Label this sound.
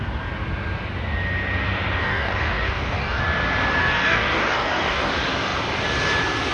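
jet airliner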